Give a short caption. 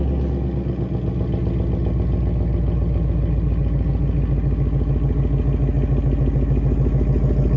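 A 2021 Ford Mustang running on E85, idling steadily through its quad-tip exhaust while it warms up after a cold start.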